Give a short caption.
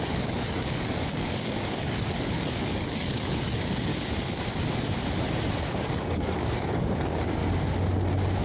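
Race car at speed on track, heard through a bonnet-mounted camera: a steady, loud rush of wind over the microphone covers most of the sound.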